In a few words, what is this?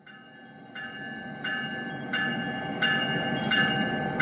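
locomotive bell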